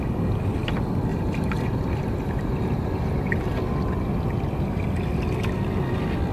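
Small waves lapping and trickling at the water's edge, over a steady low rumble of wind on the microphone.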